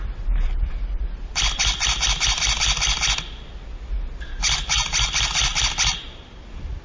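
Airsoft rifle firing two strings of rapid shots, about six or seven a second. The first string has about a dozen shots and the second, a little over a second later, about ten.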